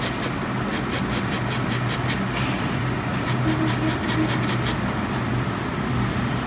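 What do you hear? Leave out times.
Extra-fine steel nib of a Lamy Safari fountain pen scratching on sketchbook paper in several runs of quick, repeated hatching strokes. A faint steady low hum sits behind it.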